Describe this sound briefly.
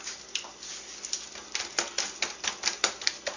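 Hands patting and rubbing dry seasoning onto a raw beef rib roast in a disposable aluminium foil pan.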